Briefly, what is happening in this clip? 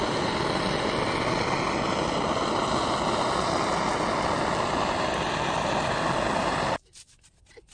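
Handheld butane canister blowtorch burning with a steady hissing roar as its flame singes the hair off a cow's head.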